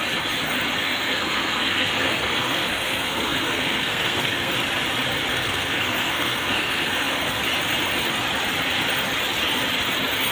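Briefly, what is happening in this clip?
Thread-winding and cord-making machines running together, a steady dense mechanical clatter.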